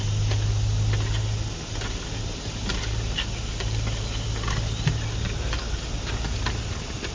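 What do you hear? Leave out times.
Floorball stick blades tapping and pushing a hollow plastic floorball on concrete, making scattered light clicks over a steady low rumble.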